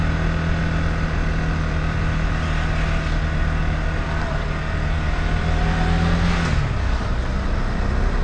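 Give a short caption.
KTM 390 Adventure's single-cylinder engine running under way at road speed, with wind and road noise.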